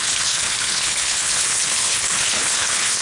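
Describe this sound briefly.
Fresh spinach and basil sizzling in a pan of hot olive oil with browned garlic and a splash of chicken stock over high heat, as the leaves are stirred. A steady, even hiss.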